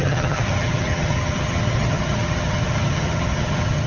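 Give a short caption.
Motorcycle engines idling with a steady low hum.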